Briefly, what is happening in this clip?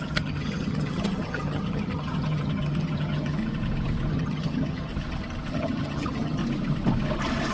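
Boat engine running steadily underway: a low, even drone with a few sharp knocks.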